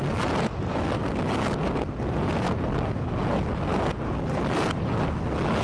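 Building demolition: a heavy rumble of a concrete building collapsing and falling debris, with many sharp cracks and crashes through it.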